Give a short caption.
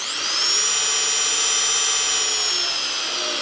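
Power drill boring pilot holes into stacked OSB boards.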